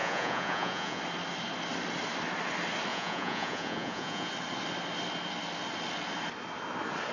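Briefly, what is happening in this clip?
Diesel yard locomotives running as they pull a string of freight cars along the yard tracks.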